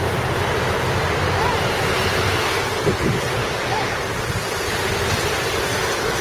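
Steady outdoor background noise: a low rumble of road traffic mixed with wind on the microphone.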